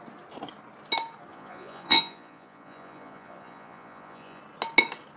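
Metal spoon clinking against a ceramic bowl, each strike ringing briefly: one about half a second in, the loudest about one and a half seconds in, and a quick double clink near the end.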